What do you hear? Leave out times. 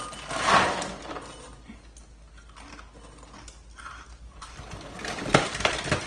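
Dry Shreddies cereal poured from the box into a bowl.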